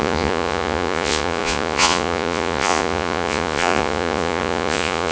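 A large knife chopping through roast porchetta, the blade knocking sharply on the cutting board three times about a second apart, over a steady low hum.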